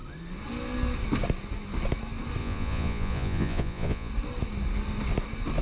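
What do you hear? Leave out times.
Sea-Doo jet ski engine running at speed, its pitch rising and falling as the throttle is worked, over rushing water and wind.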